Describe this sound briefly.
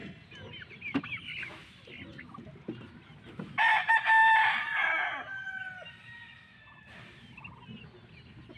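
A flock of free-range chickens clucking and calling.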